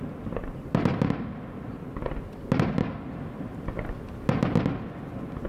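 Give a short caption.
Aerial firework shells bursting in a continuous barrage.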